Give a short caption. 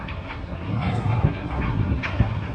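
Tractor-driven bale processor shredding a cornstalk bale and blowing it out as bedding: a steady engine-and-rotor drone with crackling of stalks.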